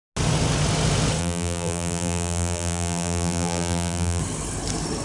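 The 5.0 V8 engine of a 2001 Mercury Mountaineer idling steadily, heard close up in the open engine bay.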